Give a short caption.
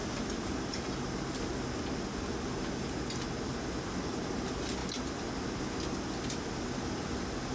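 Steady low mechanical drone.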